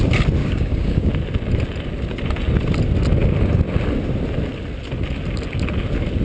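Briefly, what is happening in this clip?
Mountain bike riding fast down leaf-covered dirt singletrack, heard from a bike-mounted camera.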